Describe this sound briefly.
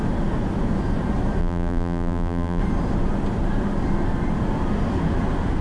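City bus running, heard from inside at the driver's seat: a steady low rumble of engine and road noise.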